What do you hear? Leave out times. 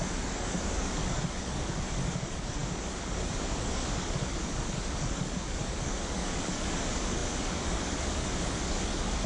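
Upper Mesa Falls, a large waterfall on the Henrys Fork, giving a loud, steady, even rush of falling and churning water.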